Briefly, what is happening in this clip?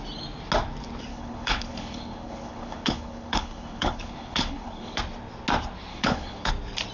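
Small carving axe chopping into a spalted birch spoon blank held upright on a wooden chopping block.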